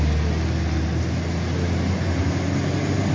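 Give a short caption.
Heavy diesel tanker truck engine pulling under load up a gravel slope toward the listener, a steady low drone.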